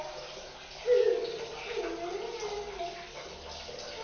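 Water splashing in a small tiled bathroom as a plastic mug of water is poured over a child during a bucket bath.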